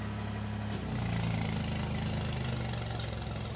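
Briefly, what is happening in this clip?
Swaraj 834 XM tractor's diesel engine running hard, its pitch rising and falling as it is revved to drive the tractor out of deep mud where it is stuck.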